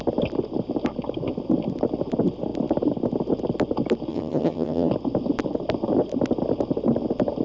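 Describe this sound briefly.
Underwater recording of a school of 200 or more sea catfish sounding together: a dense, continuous bubbling crackle of many small clicks, like a coffee percolator.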